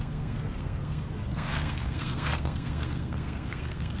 Quai Edouard Serullaz, Seyssel, France - Sous le savonnier
Au bord du Rhône sous le savonnier, ramassage des graines . Bruits de la circulation à Seyssel .
Auvergne-Rhône-Alpes, France métropolitaine, France, 2 October 2021, 16:45